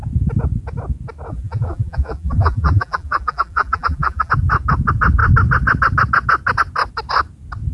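Chukar partridge giving its rally call: a long run of short clucking notes that starts slowly, speeds up and grows louder, then breaks off about seven seconds in, with a few scattered notes after. A low rumble lies underneath.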